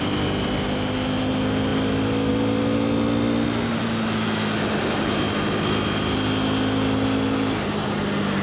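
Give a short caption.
KTM RC390's single-cylinder engine through an Akrapovic slip-on exhaust, running under way and changing pitch with the throttle and gears.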